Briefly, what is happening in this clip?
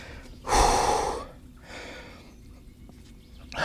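A man gasping and breathing hard in excitement.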